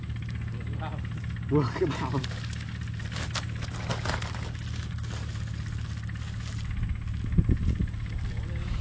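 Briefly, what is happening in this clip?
A steady low engine hum, with a few faint clicks over it.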